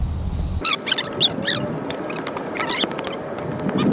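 Small birds chirping: irregular short high calls and clicks that begin abruptly about a second in.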